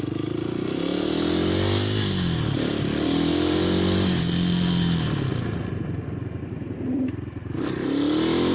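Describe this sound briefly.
2019 Xmotos 250cc dirt bike engine under way, revving up through the gears again and again, its pitch climbing and dropping back with each shift. A loud hiss of wind over the microphone comes and goes with the faster stretches.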